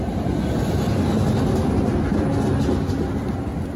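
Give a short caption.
NJ Transit commuter train, a Comet coach set with an ALP-45DP dual-mode locomotive working on diesel, accelerating out of the station past the listener. Wheels clack over the rail joints and the locomotive's engine runs.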